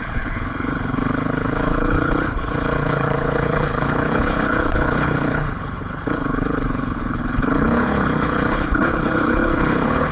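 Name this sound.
dirt bike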